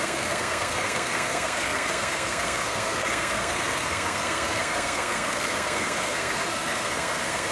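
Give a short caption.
Water pouring over a small weir in a shallow stream, a steady rushing splash.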